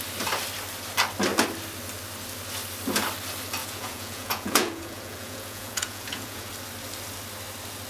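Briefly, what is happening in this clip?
Okra, thick fried tofu and green onion sizzling steadily in a frying pan, with scattered sharp clacks of a utensil knocking against the pan.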